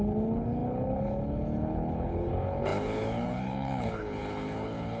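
BMW M3's S65 V8 accelerating, its pitch climbing steadily. About three seconds in a rushing noise comes up over it, and about four seconds in the pitch drops sharply at an upshift, then starts climbing again.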